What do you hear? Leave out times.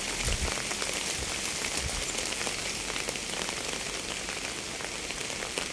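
Steady rain falling on a surface: an even hiss dotted with many separate drop ticks.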